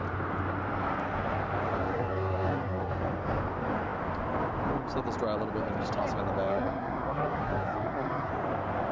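Steady rumbling background noise with faint voices; a low hum drops away about three and a half seconds in.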